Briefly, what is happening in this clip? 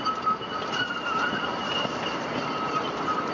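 Loaded sugarcane bins of a cane train rolling slowly past on the tramway. There is a steady high-pitched wheel squeal with a continuous rumble, and frequent small clicks and rattles from the wheels and bins.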